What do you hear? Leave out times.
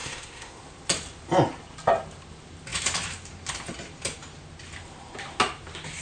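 Irregular light clinks and knocks of kitchen utensils and dishes being handled, some of them louder taps.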